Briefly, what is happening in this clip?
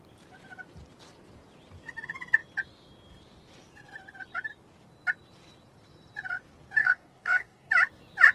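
Turkey call sounding hen-turkey yelps.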